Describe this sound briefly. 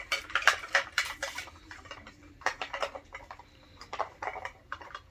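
Small plastic toy packaging being handled and unwrapped by hand.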